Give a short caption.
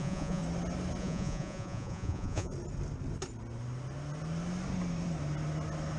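1990 BMW E30 316i's M40B16 four-cylinder engine heard from inside the cabin, its note climbing and dropping again and again as the car is driven hard through the gears, with tyres hissing on the wet road.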